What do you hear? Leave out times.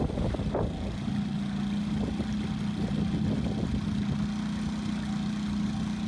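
Boat motor running steadily at low speed, with a few short knocks.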